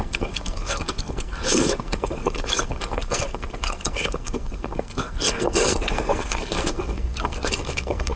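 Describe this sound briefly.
A person biting and chewing food close to the microphone, with many short, sharp crunching clicks.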